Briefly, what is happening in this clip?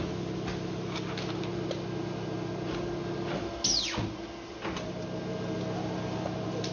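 Polar 115X guillotine paper cutter running.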